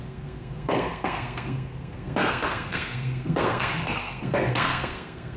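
Nunchaku being swung and caught: a run of about eight sharp taps, several in close pairs, as the sticks strike across the body and slap into the catching hand.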